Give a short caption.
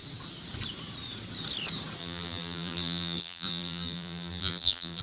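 Female pleci (white-eye) calling.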